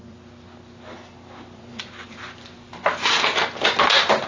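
Page of a hardcover picture book being turned: a near-silent pause, then a papery rustle with a few sharp flicks starting about three seconds in.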